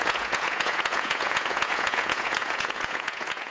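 Audience applauding, a dense, steady clatter of many hands clapping that thins and fades near the end.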